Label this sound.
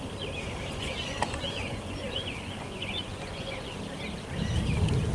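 horse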